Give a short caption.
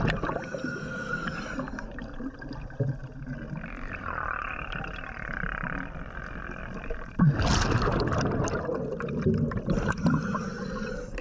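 Scuba diver breathing through a regulator underwater.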